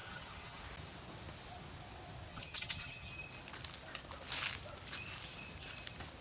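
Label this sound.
insects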